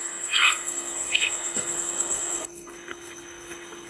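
A cricket's high, rapidly pulsing trill heard over a live-stream call's microphone. It cuts off abruptly about two-thirds of the way through, together with the background hiss.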